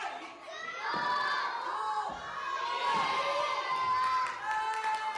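A hall full of children shouting and cheering together, many high voices in long calls that swell about half a second in and keep going.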